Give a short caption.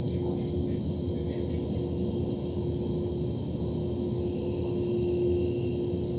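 Industrial machinery noise.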